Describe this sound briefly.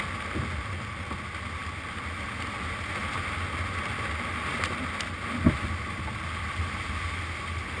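Steady rush of strong wind and sea around a sailing yacht in heavy weather, with scattered sharp ticks of spray striking the camera.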